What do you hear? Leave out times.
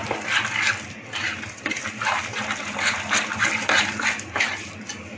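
A hand mixing ragi, rice and wheat flour with curd and water into a thick batter in a glass bowl: irregular wet squishing and small clicks against the glass.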